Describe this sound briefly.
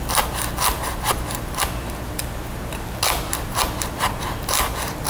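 Chef's knife slicing a tight roll of fresh kaffir lime leaves thinly on a wooden cutting board.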